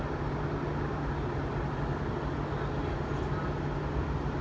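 Diesel engines of a Gozo Channel car ferry running at its berth: a steady low drone with a constant hum.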